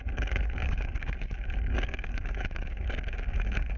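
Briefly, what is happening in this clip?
Wind buffeting a GoPro's microphone on a moving mountain bike, a loud steady rumble, with the tyres rolling over a dirt trail and frequent small clicks and rattles from the bike over bumps.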